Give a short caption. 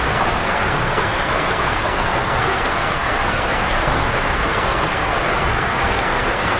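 Steady, even rain falling on forest and a wooden roof, heard from under the eaves of a shelter.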